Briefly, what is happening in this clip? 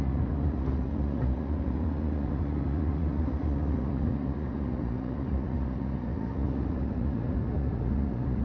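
Porsche 991.2 911 GT3 RS's naturally aspirated 4.0-litre flat-six heard from inside the cabin, running at low revs while cruising.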